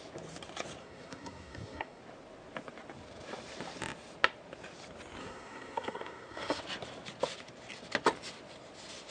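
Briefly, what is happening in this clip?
Stiff baseball trading cards being flipped and slid against one another by hand, with many sharp little clicks and snaps of card edges.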